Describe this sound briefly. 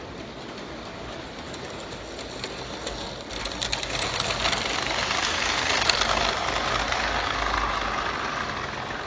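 HO scale model train of boxcars and a caboose running along the layout's track past the microphone, its wheels rumbling and clicking on the rails.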